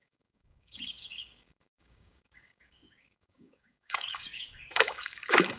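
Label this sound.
boat splashing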